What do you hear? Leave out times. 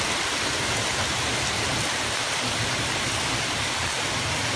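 Heavy rain falling steadily, an even hiss with no thunder claps.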